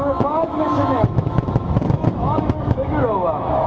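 A fireworks display going off in a dense, rapid string of sharp bangs and crackles, with voices heard over it.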